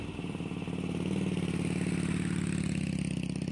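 Motorcycle engine running at a steady pitch, growing louder through the middle and easing off near the end.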